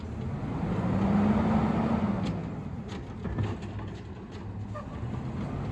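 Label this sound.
garbage truck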